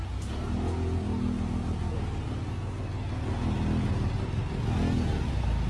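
Truck's diesel engine running and revving as the truck creeps forward, getting somewhat louder about three and a half to four and a half seconds in.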